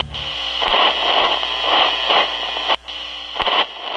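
Radio-like static hiss broken by about half a dozen irregular crackles and clicks, fading out near the end.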